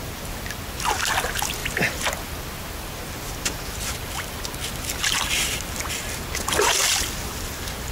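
A hooked chub splashing and thrashing at the water surface while being played on a feeder rod, in short bursts about a second in, around five seconds and again near seven seconds.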